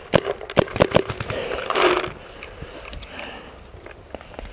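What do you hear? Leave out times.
A paintball player running in gear: quick footfalls and the rattle of equipment and paintballs in the marker's loader, with wind rumbling on the helmet camera.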